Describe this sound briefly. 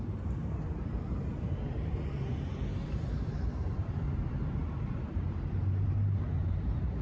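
Road traffic: a steady hum of cars driving past.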